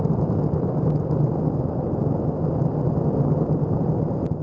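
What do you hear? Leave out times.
Steady rumbling road noise from riding an electric skateboard: wheels rolling on pavement, with wind on the microphone.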